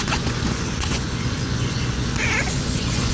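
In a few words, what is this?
puppy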